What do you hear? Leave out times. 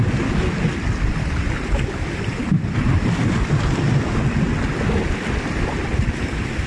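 Sea waves washing against shoreline rocks, under a heavy, gusty rumble of wind on the microphone.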